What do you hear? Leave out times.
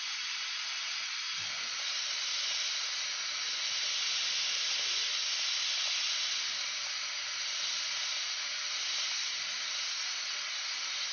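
End mill on a vertical milling machine taking a finishing cut around a pocket in an aluminum block, with a steady high hiss.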